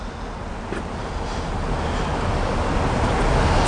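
Road noise of a vehicle approaching, growing steadily louder, with a single click about a second in.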